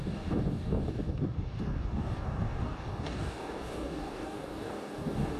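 Steady wind rumble on the microphone of a rider's camera while cycling through the city, with no speech.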